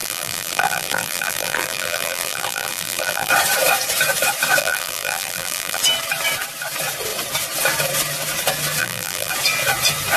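Minced shallot and garlic sizzling in hot oil in a pot, stirred with cooking chopsticks that tick against the pot, with two sharp clicks about a half and one and a half seconds in.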